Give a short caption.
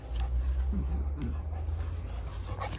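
Dogs panting hard and fast, in short even breaths, while they wrestle in play.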